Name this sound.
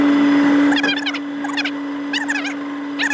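machine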